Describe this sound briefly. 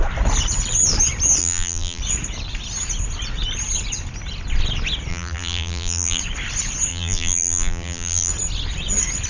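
A flock of sparrows chirping continuously, many short high chirps overlapping.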